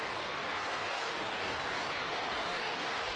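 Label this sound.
stream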